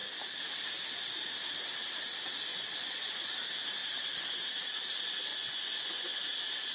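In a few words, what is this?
insects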